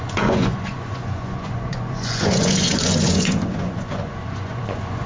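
Water runs from a kitchen tap into a steel sink for about a second, after a short knock at the counter. A steady low hum runs underneath.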